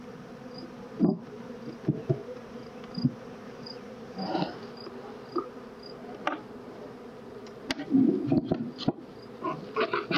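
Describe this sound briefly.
Honey bees buzzing steadily around an open hive, with intermittent knocks and scrapes from the hive's wooden parts being handled.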